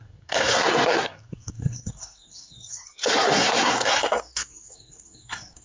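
Loose soil scooped by hand and dropped into a plastic planter tub, in two rustling handfuls, one about a second in and a longer one a little past the middle. Faint bird chirps sound between them.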